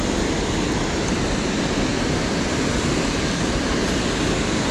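Steady rushing roar of river water pouring over a low-head dam spillway.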